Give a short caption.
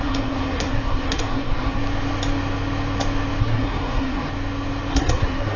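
Computer mouse button clicking, a dozen or so faint, sharp clicks at irregular intervals as spline points are placed one by one. A steady low electrical hum runs underneath.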